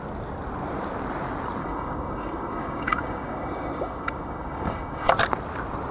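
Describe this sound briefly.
River water flowing, a steady rushing hiss.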